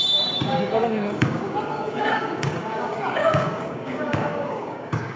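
A basketball being dribbled on a concrete court, bouncing about once a second, with voices of onlookers around it.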